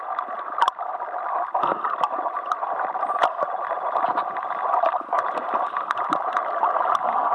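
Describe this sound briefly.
Underwater sound: a steady two-note hum runs without a break.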